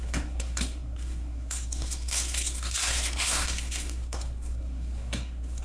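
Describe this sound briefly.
Foil trading-card pack wrappers crinkling and tearing as football card packs are ripped open by hand, in repeated bursts over a steady low electrical hum.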